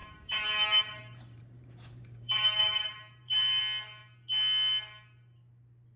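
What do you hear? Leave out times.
FCI mechanical fire alarm horns sounding the temporal-three evacuation pattern.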